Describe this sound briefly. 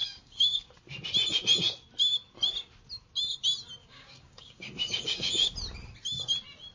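Two canaries begging to be hand-fed: rapid, high-pitched chirping calls throughout, with several louder bursts of wing fluttering.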